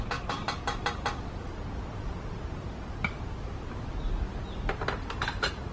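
Light clinks of a utensil against metal camp cookware: a quick run of about seven, one on its own around the middle, then a few more near the end.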